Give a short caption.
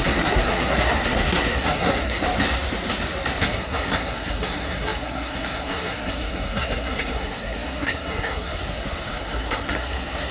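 R142A subway train pulling out of the station: a steady electric motor whine.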